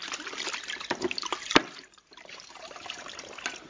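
Horse grooming brushes being swished and dunked by hand in a plastic bucket of water: irregular splashing and dripping, with one sharp knock a little before halfway and a brief lull just after it.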